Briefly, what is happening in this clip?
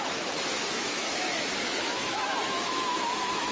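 Tirathgarh waterfall rushing steadily as its water cascades down stepped rock into the pool below.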